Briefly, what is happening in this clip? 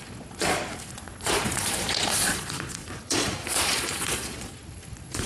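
Hands kneading, pressing and stretching a large mass of glossy slime mixed with small beads.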